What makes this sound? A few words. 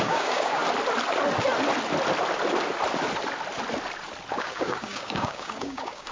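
splashing water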